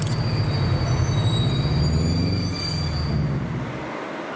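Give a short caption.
SU46 diesel locomotive moving its train of passenger coaches: a loud low engine note, a few clicks from the wheels, and a thin high squeal of wheels on the rails.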